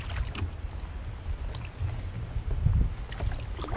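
Wind rumbling on the microphone over faint water noise, with one sharp click at the very start.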